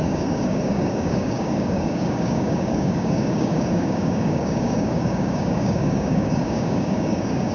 Ames, IA, USA - Sunday Evening on the Bridge
Sunday evening on the bridge by Brookside Park
28 September 2015